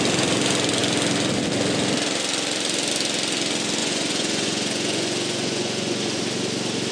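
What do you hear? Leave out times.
1983 Bolens G11 LT lawn tractor's 11 hp Briggs & Stratton engine, with raised compression and a different cam, running steadily under load while its mower deck cuts tall grass.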